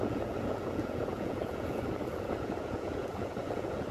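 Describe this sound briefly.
Freight train cars rolling through a railroad grade crossing: a steady rumble and clatter of wheels on the rails.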